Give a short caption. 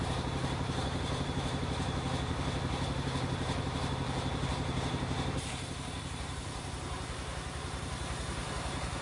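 Vertical band sawmill running steadily with a low machine hum.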